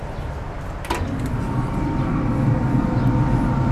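A single click about a second in as a pellet grill's lid is opened, over a steady low hum.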